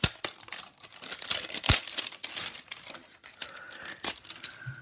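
The wrapper of an L.O.L. Surprise ball being peeled and torn away, crinkling and crackling with scattered sharp clicks.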